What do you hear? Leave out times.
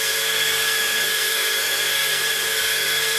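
Belt grinder running while the edge of a leather scabbard is sanded on its contact wheel.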